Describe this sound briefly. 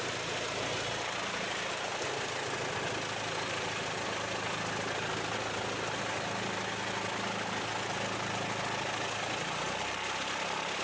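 Piston engine of a 1960s four-seat light airplane heard from inside the cockpit, running steadily.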